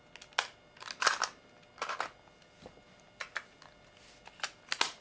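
Sharp plastic clicks and knocks from handling an Aiwa HS-PX370 portable cassette player and a cassette, as the cassette comes out of the player and is put down. The clicks come one or two at a time, about a dozen in all, with the loudest cluster about a second in.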